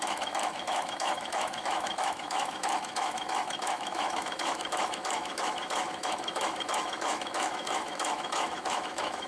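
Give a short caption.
Rhodes 7-inch metal shaper running, its ram stroking back and forth as the cutting tool takes a cut in a cast aluminum workpiece: a fast, even clatter over a steady whine.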